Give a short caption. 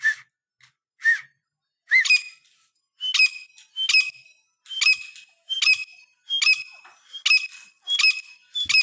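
Grey francolin calling: a few single rising notes.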